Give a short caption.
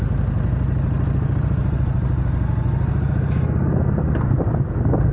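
Motorcycle engine running steadily while riding, a dense low rumble with wind on the microphone.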